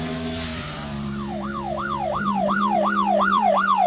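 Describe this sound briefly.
A motorcycle engine revving, its pitch rising and falling.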